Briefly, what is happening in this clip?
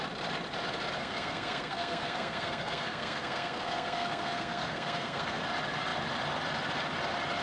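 Vicon DMP 2401 TC 8 ft disc mower conditioner running stationary off a tractor's PTO, its cutter bar and conditioner spinning with a steady mechanical drone and whine along with the tractor engine.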